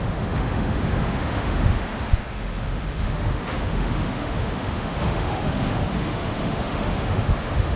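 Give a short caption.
Small surf waves washing onto a sandy beach, with gusty wind buffeting the microphone.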